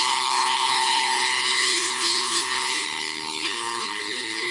An Guitar From Grassy Swamp
hi
Antarctica, Guitar